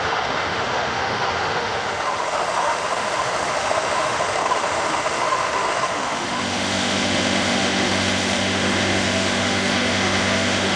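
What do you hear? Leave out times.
Rushing surf and wind.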